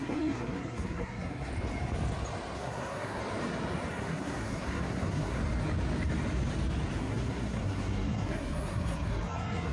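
Steady city road traffic: cars and trucks running past, a continuous low rumble.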